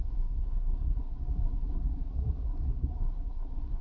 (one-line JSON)
{"title": "Alytus, Lithuania, White Rose Bridge", "date": "2020-10-22 15:30:00", "description": "Geophone on the rails of the bridge.\nThe highest Lithuania’s pedestrian and bicycle bridge (project by V. Karieta) was built in Alytus in 2015, on the remains of former railway bridge piers. It has been registered in the Book of Lithuanian Records. It is 38.1 m in height and 240,52 m in length. It was officially opened on 4 June 2016. The bridge connects two bicycle paths running on the both banks of the Nemunas River that divides the town.\nIn the second half of the 19th century, a military railway to Alytus classified as a fortress of the 3rd class, was built to reinforce the western borders of the Russian empire (Lithuania then was a part of it). A 33 m high and 240.5 m long bridge of an innovative cantilever design was built in this place in 1897 to 1899 (project by N. Beleliubskis). The carriageway was designed for rail traffic and horse-driven carriages.\nDuring World War I, in 1915, the retreating tsarist army blew up the bridge.", "latitude": "54.39", "longitude": "24.08", "altitude": "59", "timezone": "Europe/Vilnius"}